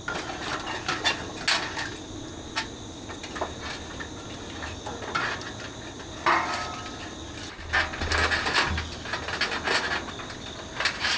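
Outdoor AC condenser's wire fan guard and fan-motor assembly clattering as it is handled and lifted off the unit: irregular metallic clicks, rattles and knocks, with a few low thumps about eight seconds in. A steady cricket trill runs underneath.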